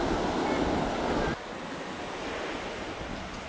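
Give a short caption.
Ocean surf washing steadily onto the beach, mixed with wind buffeting the microphone.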